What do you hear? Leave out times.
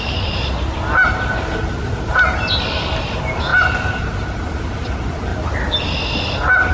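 Birds calling.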